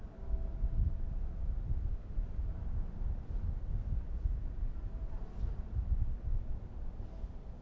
(binaural) church bells from different villages echoing over the mountains.